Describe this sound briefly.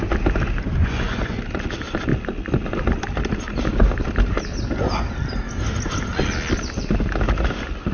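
Mountain bike riding down a rocky trail: tyres rumbling over stone slabs and roots, with the bike's chain and suspension rattling and knocking continuously, and a few short high squeaks.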